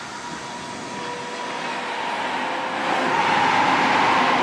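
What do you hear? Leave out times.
Shanghai Maglev train passing at speed on its elevated guideway.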